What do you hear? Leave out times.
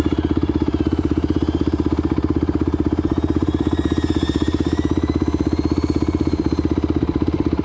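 Motorcycle engine running at a steady speed.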